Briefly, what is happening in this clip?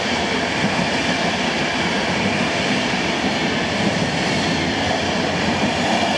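PKP Intercity express passenger train, an EU44 Husarz electric locomotive hauling its coaches, passing through the station at speed without stopping.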